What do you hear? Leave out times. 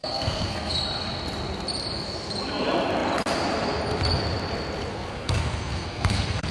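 Basketball game sounds: a ball dribbled on a hardwood court in repeated thuds, sneakers squeaking on the floor, and players' indistinct shouts.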